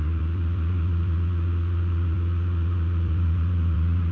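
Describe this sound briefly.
Cabin noise of a Cessna 152 in flight: its four-cylinder Lycoming engine and propeller drone steadily at one constant pitch.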